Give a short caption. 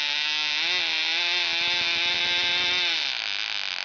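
Cox .049 Black Widow two-stroke glow engine, converted to a Tarno carburettor, running at a high whine and being throttled down and back up again and again.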